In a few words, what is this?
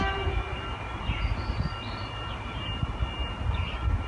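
train horn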